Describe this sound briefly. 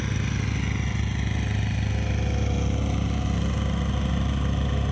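Diesel engines of earthmoving machinery running steadily at close range.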